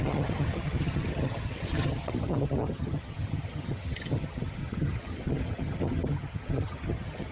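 Wind buffeting the microphone in uneven gusts, with a few faint knocks about two seconds in.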